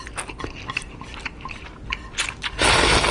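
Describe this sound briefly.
Close-miked slurping of ramen noodles and seaweed soup.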